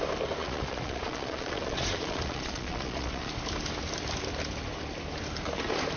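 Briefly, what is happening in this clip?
Highbanker running: a pump engine's steady drone under water pouring and splashing through the hopper and sluice.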